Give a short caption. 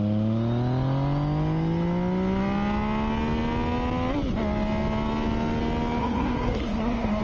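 Yamaha FZ-09 inline-three engine under hard acceleration, its revs climbing steeply.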